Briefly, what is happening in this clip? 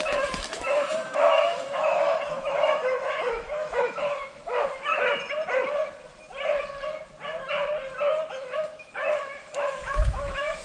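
Rabbit-hunting beagles baying on a rabbit's trail: a run of short, repeated bawls in quick succession with brief gaps.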